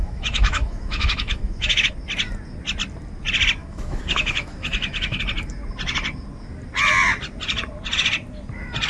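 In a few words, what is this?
crow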